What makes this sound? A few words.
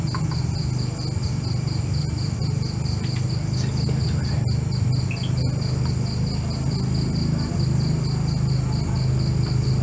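insect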